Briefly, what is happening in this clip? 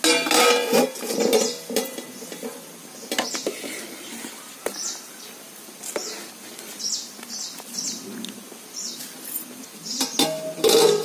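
Stainless steel pot lids clanking as they are lifted off a cooking pot and later set back on, with a steel ladle clinking against the pot while stirring bubbling liquid in between.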